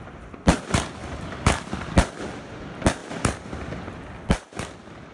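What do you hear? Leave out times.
Wolff 16-shot pyromold firework cake firing its shots in sequence.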